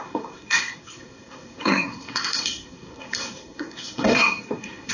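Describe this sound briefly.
Metal spoons clinking and scraping against ceramic bowls and a cooking pan during a meal: a string of small clicks.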